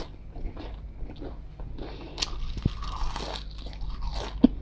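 Close crunching and chewing of crisp deep-fried battered enoki mushrooms, a steady run of irregular crackly crunches as the fried pieces are bitten and chewed.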